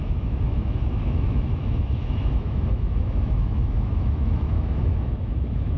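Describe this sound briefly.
Steady low rumbling noise inside the passenger cabin of a Tokaido Shinkansen train running at high speed.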